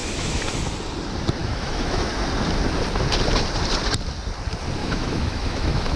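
Wind buffeting the microphone over the rumble of mountain bike tyres rolling down a dirt forest trail, with many small clicks and rattles from the bike and a sharper knock about four seconds in.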